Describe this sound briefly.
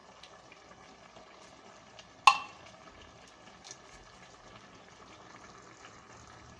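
Sardines in tomato sauce being poured from a can into a pot of simmering coconut-milk stew, the liquid bubbling steadily.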